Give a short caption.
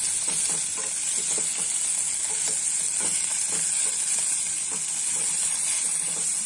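Potato cubes sizzling in butter in a steel pan, stirred with a wooden spatula that scrapes and knocks against the pan.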